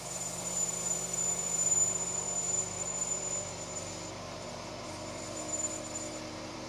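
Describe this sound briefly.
Homemade bandsaw mill running as its saw head cuts along a spruce log, a steady mechanical drone.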